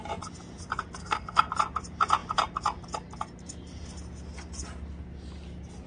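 A new spin-on oil filter turned onto its threaded mount by hand: a quick run of rubbing clicks, about four or five a second, that dies away after about three and a half seconds.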